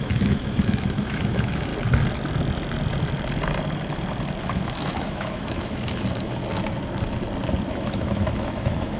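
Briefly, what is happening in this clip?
N-scale model freight train running along the layout's track.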